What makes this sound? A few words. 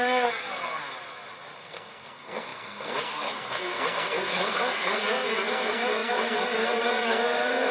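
motorcycle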